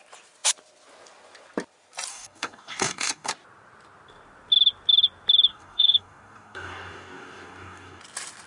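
A cricket chirping four times in quick succession, high and clear, after a few sharp knocks. A low hum comes in near the end.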